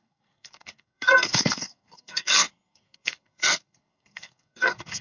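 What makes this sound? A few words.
trowel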